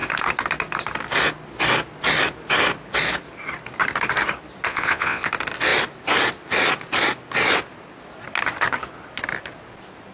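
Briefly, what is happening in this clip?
Aerosol spray-paint can hissing in bursts as black paint goes on for a third coat, between runs of quick rattling clicks from the can's mixing ball as it is shaken.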